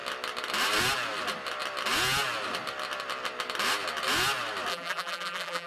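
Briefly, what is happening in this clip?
Ski-Doo snowmobile's two-stroke engine warming up, its throttle blipped over and over so that the revs rise and fall back each time.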